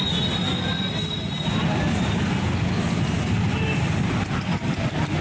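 Steady low rumble of road traffic driving through floodwater: motorbike, auto-rickshaw and tractor engines. A thin high whine runs through it for the first couple of seconds.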